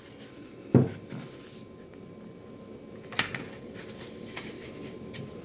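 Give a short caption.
Spring clamp being handled and fitted onto a wooden strip: several separate sharp clicks and knocks as its jaws and pads tap the wood.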